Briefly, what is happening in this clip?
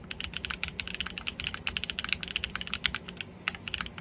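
Fast, continuous typing on a GEONWORKS F1-8X V2 custom mechanical keyboard: factory-lubed Diamond Avalon switches in an aluminium plate on O-ring strip mounts with no dampening, under GMK Apollo keycaps. Dense key clacks run on with a few brief pauses.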